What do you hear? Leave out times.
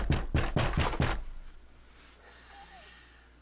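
Rusted, water-damaged tractor starter motor knocked repeatedly against a wooden workbench to shake loose rust and corrosion from inside its housing.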